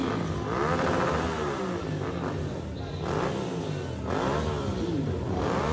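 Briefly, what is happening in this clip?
Motorcycle engine being revved over and over.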